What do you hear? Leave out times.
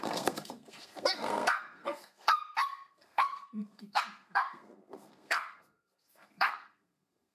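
Shih Tzu puppy barking at a spring door stop.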